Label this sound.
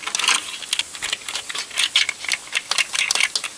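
bottle-cap toy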